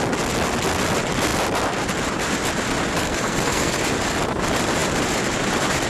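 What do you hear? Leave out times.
Strong gale buffeting the microphone with a loud, steady rush and rumble, over rough sea surf breaking and spraying against a seawall.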